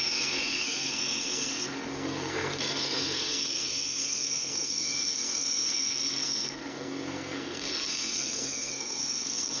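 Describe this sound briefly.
Bench grinder running steadily while the tip of a steel bolt, held in locking pliers, is pressed against the wheel to grind it to a cone.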